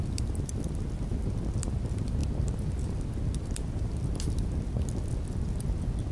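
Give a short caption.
Wood campfire burning: a steady low rush of flames with frequent sharp crackles and pops from the logs, a few of them louder.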